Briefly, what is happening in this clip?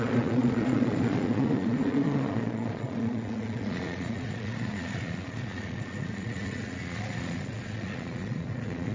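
Miniature train on a model railway layout running steadily: a continuous mechanical hum with a thin, steady high-pitched whine over it.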